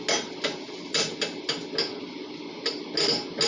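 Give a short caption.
A spatula clicking and tapping against a small frying pan on a gas hob while a little pancake is flipped and pressed.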